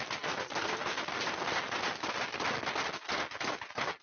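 A room full of people applauding, many hands clapping at once.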